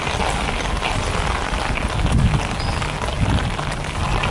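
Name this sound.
rain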